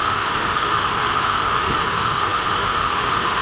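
Steady hiss of steam escaping from a standing steam locomotive, LMS Stanier Black Five No. 45212.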